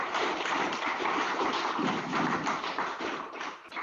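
Audience applauding: a dense patter of hand claps that dies away near the end.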